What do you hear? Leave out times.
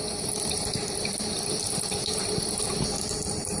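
Tap water running in a thin stream onto a wet hand and into the sink, a steady hiss with small splashes, starting a moment in.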